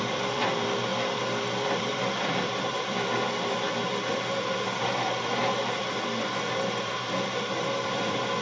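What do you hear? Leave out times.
UP! Mini 3D printer running mid-print: a steady whir with several steady humming tones from its fans and head-drive motors.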